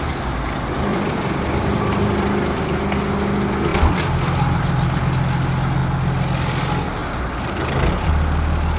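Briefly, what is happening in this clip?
Yakatabune houseboat's engine running at low speed while the boat comes in to the pier, its low note shifting up and down several times as it manoeuvres.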